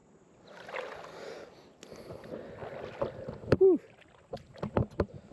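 Footsteps crunching on a gravel and rock shoreline, with scattered sharp knocks and water sloshing at the edge. A short grunt comes about four seconds in, followed by a quick run of knocks.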